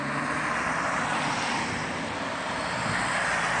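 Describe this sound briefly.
Car park traffic: car engines running and tyres rolling, the noise swelling and fading several times as vehicles pass.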